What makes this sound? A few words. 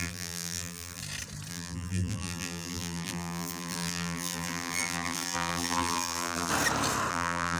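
vehicle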